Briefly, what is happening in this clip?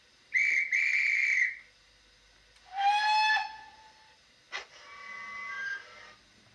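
Steam-whistle sounds from the DCC sound decoder of a Bachmann OO gauge GWR Dukedog (Earl class) 4-4-0 model.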